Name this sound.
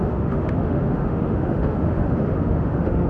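distant traffic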